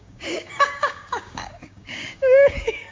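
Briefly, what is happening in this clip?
A person laughing in a high voice, in two bursts of quick pulses.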